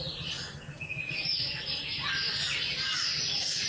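Small birds chirping, many short high calls overlapping without a break.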